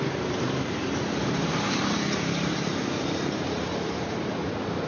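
Steady engine rumble with a low, even hum under a continuous traffic-like noise, with no separate knocks or horn.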